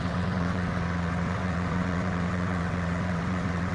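Toro push mower's single-cylinder Briggs & Stratton engine running steadily at even speed, its freshly cleaned carburetor now letting it run smoothly.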